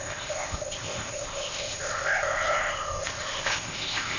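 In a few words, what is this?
rooster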